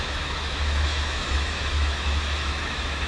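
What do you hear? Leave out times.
Steady wash of surf breaking on a sandy beach, with wind buffeting the microphone as an unsteady low rumble.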